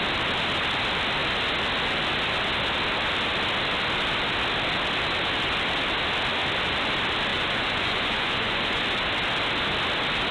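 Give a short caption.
Loud, even static hiss from a cheap 808 keychain camera's audio, with no motor whine or other event in it.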